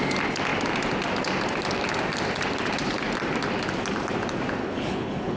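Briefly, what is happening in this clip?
Scattered audience applause.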